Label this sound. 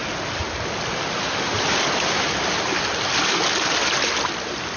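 ocean waves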